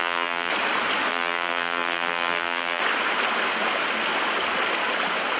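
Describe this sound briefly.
Shallow river running over stones, a steady even rush of water.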